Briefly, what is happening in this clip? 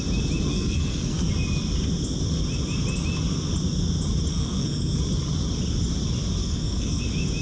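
Insects chirping in short repeated trains over a steady high buzz, with a steady low rumble underneath.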